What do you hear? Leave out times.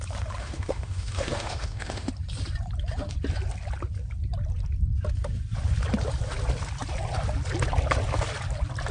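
Shallow pond water splashing, sloshing and pouring in repeated bouts as a large aluminium pot is dipped, swung through it and emptied, with short pauses between bouts. A steady low rumble runs underneath.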